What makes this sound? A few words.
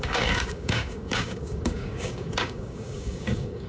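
slime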